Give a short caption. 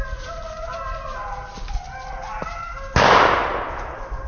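A pack of beagles baying on a rabbit's trail, several hounds calling over one another in broken bawls.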